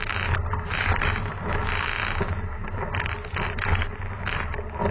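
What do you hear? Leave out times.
Mountain bike rolling over a gravel road: tyres crunching on loose stones, with frequent small clicks and rattles.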